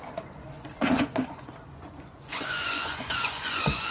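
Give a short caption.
Cordless drill spinning a scrubbing brush against a car tire and wheel.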